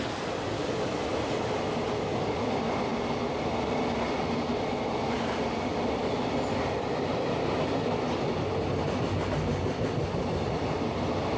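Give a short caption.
EF210-300 electric locomotive and its container freight train passing at speed.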